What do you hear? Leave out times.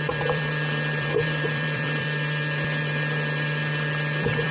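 A steady low hum with many sharp clicks scattered through it.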